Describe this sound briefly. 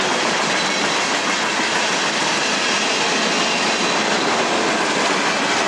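Open-top coal hoppers and covered hopper cars of a CSX freight train rolling past: steady, loud rolling noise of steel wheels on rail.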